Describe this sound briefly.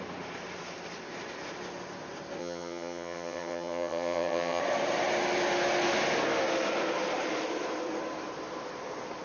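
Road traffic passing on the highway.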